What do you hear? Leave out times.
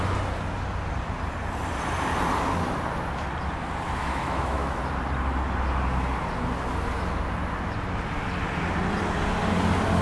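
Road traffic on a busy city avenue: a steady rumble of engines.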